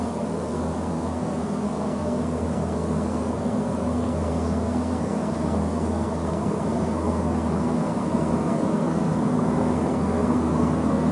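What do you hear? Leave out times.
Diesel train's engine drone, growing steadily louder as the train approaches.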